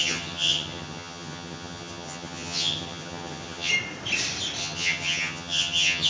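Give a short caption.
Myna calling from a tree: groups of quick, sharp high notes, some falling in pitch, coming in bursts with quieter pauses between them.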